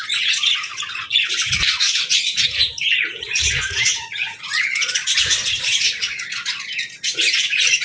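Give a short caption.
A flock of budgerigars chattering.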